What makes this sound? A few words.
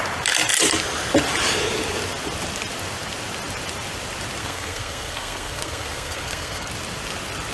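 rifle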